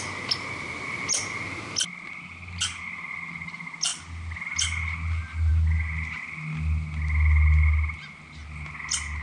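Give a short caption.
Frogs calling in a chorus.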